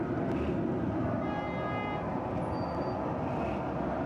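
Steady, loud street traffic noise, with a vehicle horn sounding for about a second near the middle.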